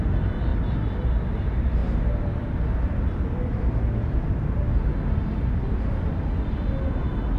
대한민국 서울특별시 서초구 반포2동 649-1 - Han river, Banpo Hangang Park, Dockside Metal Squeak
Banpo Hangang Park, soft water splash, dockside squeaking metal sound.
반포한강공원, 물소리 철썩철썩, 부둣가 쇳소리